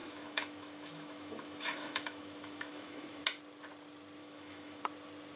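Small metal screwdriver bits clicking against a hard worktop as they are handled and set down: about five sharp ticks at uneven intervals, over a steady hum.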